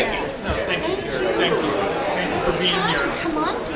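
Chatter of many people talking at once in small groups, several voices overlapping, in a large room.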